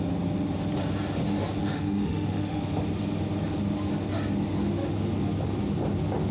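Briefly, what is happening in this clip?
Stationary Z 20835, a Z2N (Z 20500) double-deck electric multiple unit, giving off a steady electrical hum from its onboard equipment, with several held low tones that shift slightly now and then, and a few light clicks.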